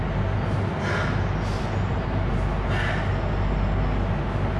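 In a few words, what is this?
breathing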